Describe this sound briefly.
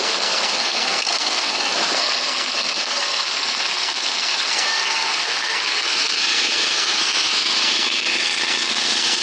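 Street traffic noise at a light-rail crossing just after a train has cleared.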